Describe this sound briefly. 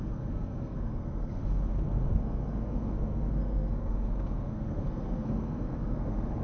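Steady low rumble of car engine and tyre noise heard inside the cabin while driving at highway speed. An even ticking.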